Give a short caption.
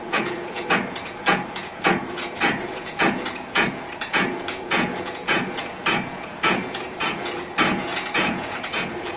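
Metal lathe turning a steel flywheel blank at its slowest speed, about 100 rpm, while the tool takes a fine cut on the rim. Steady running of the lathe's gearing.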